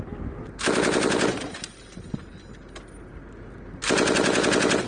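Two short bursts of automatic fire from an M240 7.62 mm machine gun: one about a second in, a second, slightly longer burst about a second before the end.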